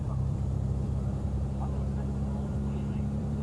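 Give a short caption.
Cummins diesel engine of a Volvo Olympian double-decker bus running under way, heard from inside on the upper deck.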